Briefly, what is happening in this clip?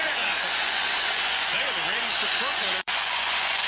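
Basketball arena crowd noise from a game broadcast: a steady din of many voices.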